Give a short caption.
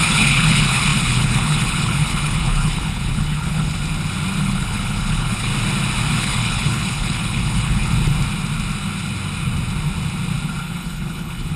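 Lancia Delta Integrale rally car's turbocharged four-cylinder engine running under way, with road noise, heard from a camera mounted on the outside of the car.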